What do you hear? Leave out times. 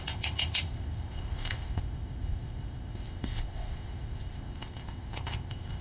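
Metal spatula scraping and digging pressed black eyeshadow out of its plastic compact: light scratching and crumbling.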